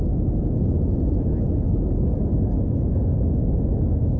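Cabin noise inside an Airbus A321neo rolling on the ground: a loud, steady low rumble from its Pratt & Whitney geared turbofan engines and the wheels on the pavement.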